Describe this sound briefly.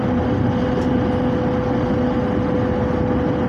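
Commuter train running at speed, heard from inside the carriage: a steady rumble of wheels on rail with a low, even hum.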